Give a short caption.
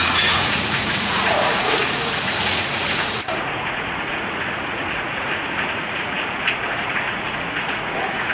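Rain falling steadily, an even wash of drops.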